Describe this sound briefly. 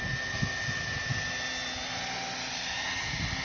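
Gaui Hurricane 550 electric RC helicopter in flight: a steady high whine from its motor and drive gears with rotor blade noise, wavering and gliding in pitch as it manoeuvres.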